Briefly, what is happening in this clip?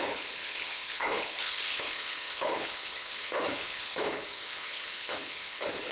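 Chicken pieces sizzling in hot ghee with cumin seeds as they are browned in a metal kadhai.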